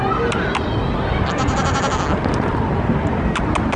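Goat bleating: one wavering bleat about midway, with fainter bleating near the start. A few sharp clicks sound shortly after the start and again just before the end.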